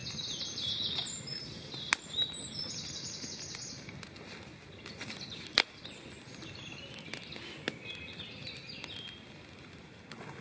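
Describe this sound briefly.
Small campfire of dry twigs crackling, with scattered sharp pops.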